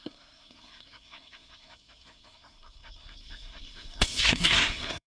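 A dog panting fast, several breaths a second, then a suppressed .22-250 rifle shot about four seconds in, with a second sharp crack close after it. The sound cuts off suddenly just before the end.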